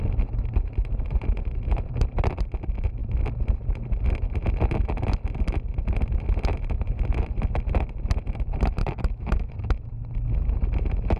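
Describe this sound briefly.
Motorbike engine running while riding, with heavy wind buffeting on the microphone.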